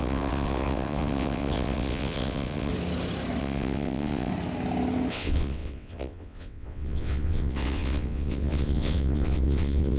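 An FVV CSM articulated tram running, first as it passes close by, then, after a short loud thump about five and a half seconds in, heard from its rear as it rolls along the track. Its low rumble grows louder toward the end.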